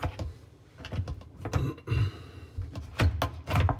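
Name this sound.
plastic parts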